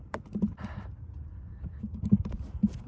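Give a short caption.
Irregular clicks and light knocks of fishing tackle and handling while a hooked sheepshead is brought to the side of a small boat.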